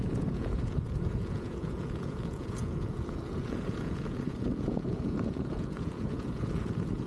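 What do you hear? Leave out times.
Wind buffeting the camera microphone from riding an electric unicycle, a loud, steady low rumble with gusty swells.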